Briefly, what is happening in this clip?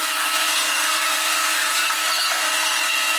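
Laser cutter at work: a steady whir and hiss with several steady whines running through it. Now and then a lower motor whine glides up and down as the head changes speed and direction, most clearly about half-way through.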